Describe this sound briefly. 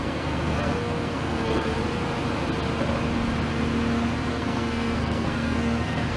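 Caterpillar 336F excavator's C9.3 diesel engine and hydraulics running steadily, a constant hum with tones that swell and fade as the machine works.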